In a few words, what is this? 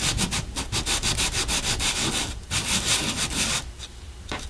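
sandpaper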